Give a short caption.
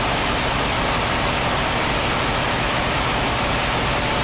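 Irregular blasts of hissing air from an old stationary diesel engine's air piping and valves as it is readied for starting.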